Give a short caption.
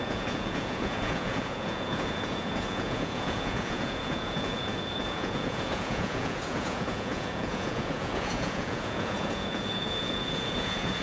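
Railroad cars rolling through a sharp curve, the wheels rumbling and clattering on the rails with a steady high-pitched flange squeal.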